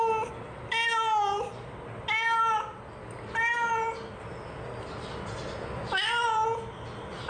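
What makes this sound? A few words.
cat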